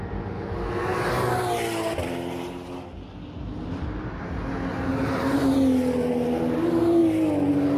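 Racing cars passing one after another at speed, engines at high revs. The sound swells about one and a half seconds in and again, louder, near the end, each time falling in pitch as a car goes by.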